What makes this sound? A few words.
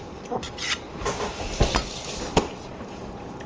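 handling noise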